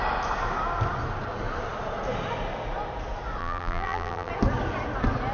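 Children's voices chattering and calling in an echoing gym hall, with a few thuds of a football being kicked and hitting the floor, the loudest two near the end.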